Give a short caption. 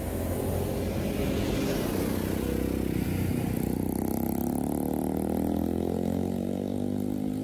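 Coach bus diesel engines passing on a hill road.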